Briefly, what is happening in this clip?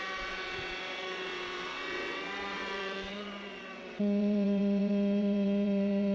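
Handheld electric planer running steadily with a whining motor as it shaves a log.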